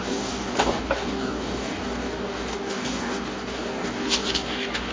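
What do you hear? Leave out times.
Thick, glossy brochure pages being turned and handled: paper rustling and rubbing.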